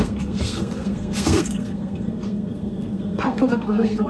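A mouthful being eaten, with two short, sharp noises: one right at the start and one about one and a half seconds in. Near the end a woman starts speaking. A steady low hum runs underneath.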